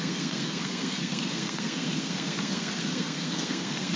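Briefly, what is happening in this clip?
Steady rain falling, with faint scattered ticks of single drops.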